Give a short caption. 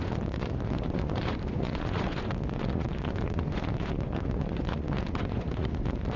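Steady wind buffeting the microphone at riding speed on a moving maxi-scooter, over a constant low rumble of engine and road.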